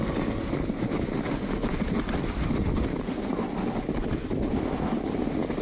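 Full-suspension mountain bike riding down a snowy forest trail: steady tyre rumble over the snow with small irregular rattles and knocks from the bike, and some wind on the microphone.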